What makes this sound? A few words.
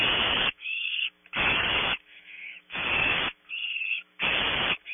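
barn owl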